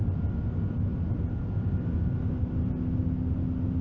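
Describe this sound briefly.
Stage 1 tuned McLaren 540C's twin-turbo V8 heard from inside the cabin under hard acceleration on track.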